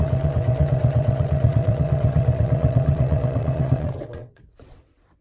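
Domestic sewing machine running at speed while free-motion quilting, the needle stitching in a fast, even rhythm over a steady motor whine. It stops about three and a half seconds in, followed by a few faint clicks.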